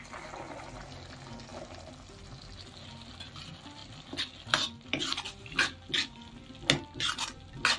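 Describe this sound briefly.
Onion-tomato masala sizzling gently in a metal kadai.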